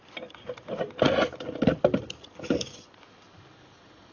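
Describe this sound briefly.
Plastic CD drawer and loading mechanism being handled and seated inside an opened CD player.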